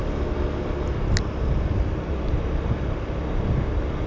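Honda Beat scooter's small single-cylinder engine running steadily on the move, heard as a steady low rumble of engine and road noise, with one brief high chirp about one and a half seconds in.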